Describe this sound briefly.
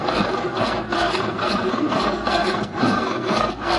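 Starter motor cranking the 6.2L Detroit diesel V8 of a Chevrolet squarebody truck in an even rhythm, without the engine catching.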